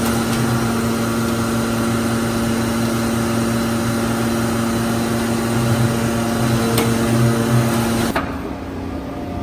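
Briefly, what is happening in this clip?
1997 Mazak FF-510 horizontal machining center running with a steady hum and whine while its axis servos drive the spindle head through its travels, with low pulsing surges as the axes start and stop.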